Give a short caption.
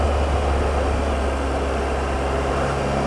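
Triumph Explorer's three-cylinder engine running at road speed, its pitch drifting gently up and down, over steady wind and road noise.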